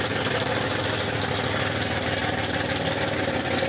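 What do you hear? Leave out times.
A drag car's engine runs at a rough, lumpy idle.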